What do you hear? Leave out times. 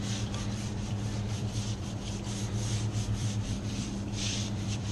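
Stiff-bristled hand brush scrubbing a dirtbike's knobby tyre and spoked wheel rim.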